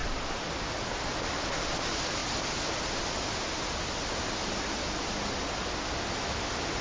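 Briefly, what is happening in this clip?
Wind on the microphone: a steady rushing hiss.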